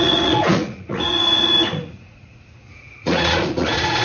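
Stepper motors of a homemade aluminium-extrusion CNC router whining as they drive the gantry in short moves. One move ends with a quick drop in pitch just under a second in, a second brief move follows, then after a pause a longer move starts about three seconds in.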